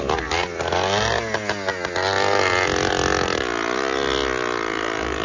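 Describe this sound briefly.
A small engine running and revving up and down, its pitch wavering, with wind rumbling on the microphone.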